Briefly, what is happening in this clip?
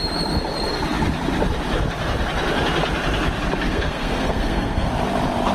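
Wind rushing over an action-camera microphone on a moving bicycle, with the hum of a motor vehicle's engine mixed in.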